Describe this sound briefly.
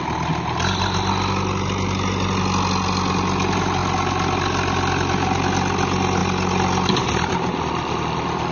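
JCB 3DX backhoe loader's diesel engine running steadily as the front bucket pushes and lifts soil.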